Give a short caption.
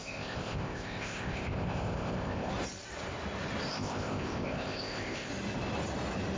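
Freight train of enclosed autorack cars rolling past close by: steady, loud noise of steel wheels running on the rails, with much of the sound high-pitched.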